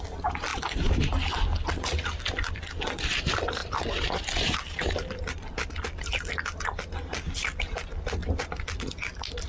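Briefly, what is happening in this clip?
Close-miked biting, crunching and chewing of a sprinkle-coated treat on a stick, wet mouth sounds mixed with dense irregular crackle.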